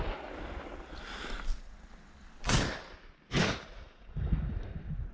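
Two shots from a 28-gauge Kofs shotgun, fired in quick succession less than a second apart.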